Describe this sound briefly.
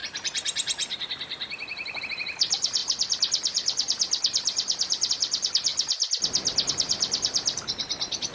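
Red siskin singing: a rapid run of high twittering phrases and buzzy trills.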